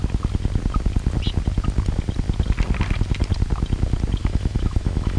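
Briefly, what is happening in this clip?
Small rock fountain bubbling and gurgling steadily as water wells up through its stone.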